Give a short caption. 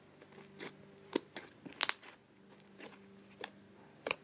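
Homemade white glue slime being squeezed and poked by hand, giving irregular sticky pops and clicks.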